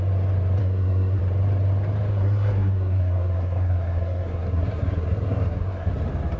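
Ranger side-by-side utility vehicle's engine running with a steady low drone as it drives along a grassy woodland track, heard from inside the open cab; it eases off near the end.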